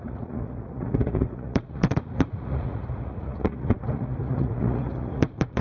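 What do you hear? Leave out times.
Aerial fireworks shells bursting in quick succession.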